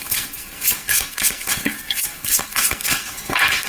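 A deck of Lenormand oracle cards being shuffled by hand: a quick, uneven run of soft flicks and slaps as the cards pass from one hand to the other.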